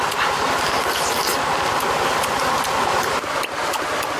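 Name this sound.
crab shell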